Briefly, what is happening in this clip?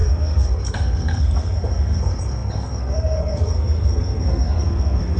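A cricket chirping in a steady, high, pulsing trill, over a low steady rumble.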